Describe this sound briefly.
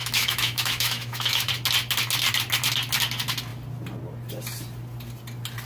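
Aerosol spray can spraying black paint in hisses of varying length.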